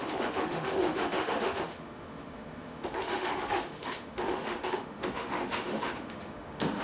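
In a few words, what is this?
rubbing on wall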